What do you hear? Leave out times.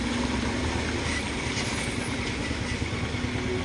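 Diesel engine of a heavily loaded multi-axle Ashok Leyland truck pulling slowly through a tight turn, a steady low drone.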